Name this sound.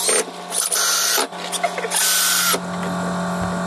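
cordless drill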